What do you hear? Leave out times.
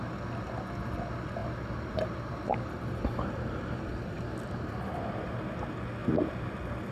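A person drinking half-and-half from a glass: a few short swallows or sips and small clicks from handling the glass, over a steady low room hum.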